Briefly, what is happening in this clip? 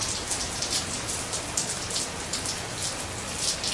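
Steady rain falling on a surface: an even hiss with many small, irregular drop ticks.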